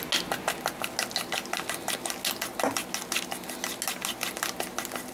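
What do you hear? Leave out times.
Chopsticks knocking and scraping against stainless steel mixing bowls as chopped okra is scraped from one bowl into another.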